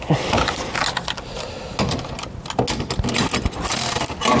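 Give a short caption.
A cordless electric ratchet whirring as it runs nuts down with a 3/4-inch socket.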